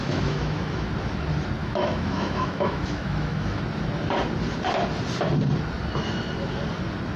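Wooden spatula knocking against the side of a large metal cooking pot while turning a pot of cooked tomato rice: about six sharp knocks at uneven intervals, with soft scraping between them.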